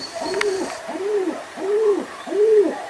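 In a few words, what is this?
hooting call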